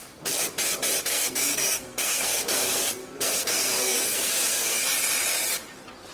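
Aerosol can of spray lubricant hissing as bolts are coated: a quick series of short spurts, then longer sprays that stop about five and a half seconds in.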